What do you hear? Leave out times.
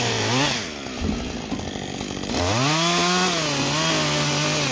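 Two-stroke chainsaw revving in three long bursts as it cuts through a standing tree trunk, its pitch sagging and recovering under load. After the cut it goes quieter, with scattered knocks and rustling.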